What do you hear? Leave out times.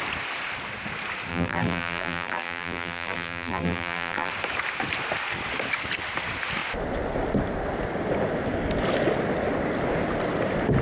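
Kayak paddle strokes in choppy sea water.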